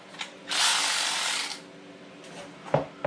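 Cordless drill-driver running a bolt in for about a second, then two sharp knocks.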